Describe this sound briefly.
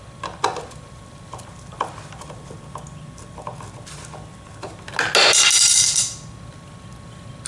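Scattered small metal clinks and handling noise from hand tools working at a model airplane's engine mount.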